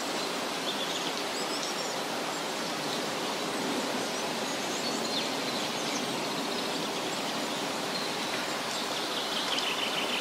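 A small rocky forest stream flowing, a steady rushing hiss of water over stones. Faint short bird chirps come through a few times, most clustered near the end.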